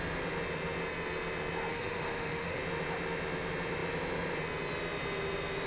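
Motors and propellers of a small remote-controlled flying model carrying the camera, running with a steady whine whose pitch wavers slightly.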